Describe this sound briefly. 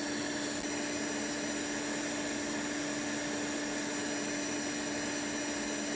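Wood lathe spinning a small cherry spindle.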